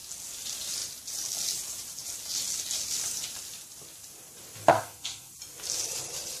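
Chopped almond and peanut filling scattered by hand onto filo pastry, a faint pattering rustle that comes again and again as each handful lands. About four and a half seconds in there is a single short knock.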